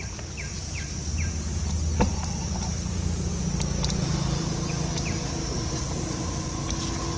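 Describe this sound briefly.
Outdoor ambience: a steady high insect drone over a low engine-like hum.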